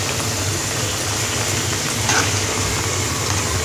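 Hilsa and red amaranth curry simmering in a karahi: a steady bubbling hiss with a couple of small pops.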